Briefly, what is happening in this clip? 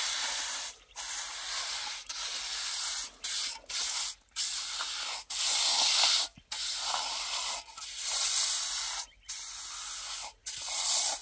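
Steel trowel scraping and smoothing wet cement.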